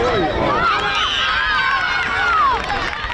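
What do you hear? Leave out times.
Many children's high voices shouting and calling out at once during a youth football game, overlapping into a continuous din.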